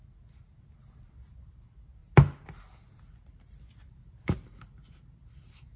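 A plastic action figure knocked down onto a tabletop twice, two sharp knocks about two seconds apart, the first louder.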